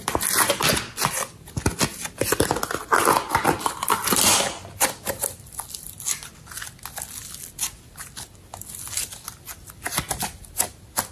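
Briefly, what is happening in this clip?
Plastic slime tubs being handled and opened, and slime being scooped out and dropped into a bowl: irregular crinkling, crackling and short tearing sounds, a few of them louder.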